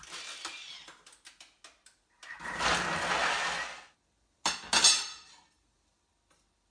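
Thermomix blade spinning at top speed through frozen banana chunks and coconut milk: a loud noisy whir with clicks and rattles in short stretches, loudest from about two and a half to three and a half seconds in, then one short loud burst about four and a half seconds in.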